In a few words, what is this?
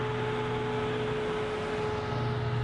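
tractor engine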